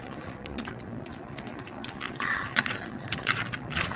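Close-up eating sounds: chewing, with scattered small clicks and taps from food containers and hands.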